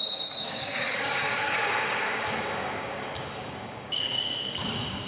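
Referee's whistle in a gym, a high held note that trails off in the first second or two. A second, shorter high note comes about four seconds in, over voices echoing in the hall.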